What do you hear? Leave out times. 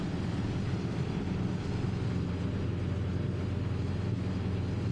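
Steady low drone of a Ford 8970 tractor pulling and driving a four-row forage harvester, heard from inside the tractor cab.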